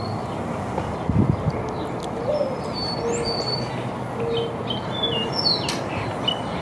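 Mourning dove cooing: a short rising note followed by three low, steady coos. Small birds chirp thinly and high above it, and a few low thumps come about a second in.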